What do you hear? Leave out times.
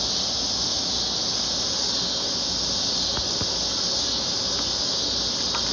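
Steady high-pitched insect chorus, like crickets or cicadas.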